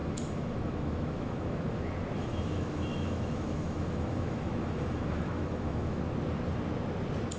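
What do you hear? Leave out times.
Steady, even background noise with two short, sharp clicks.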